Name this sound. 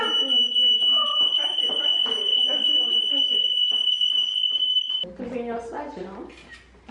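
smoke alarm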